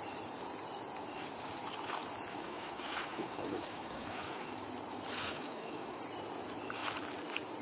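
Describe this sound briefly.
Night insects in the forest keep up a steady, unbroken high-pitched chorus, with a few faint soft clicks underneath.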